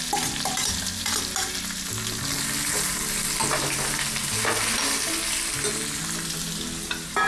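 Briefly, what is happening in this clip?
Raw mango pieces being stirred into hot sesame oil tempered with mustard seeds and curry leaves in a small metal kadai: a light sizzle under the clicks and scrapes of the spoon against the pan.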